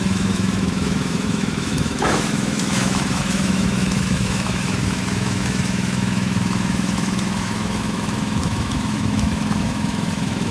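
Small petrol engine of a walk-behind concrete power trowel running steadily, with a brief scraping noise about two and a half seconds in.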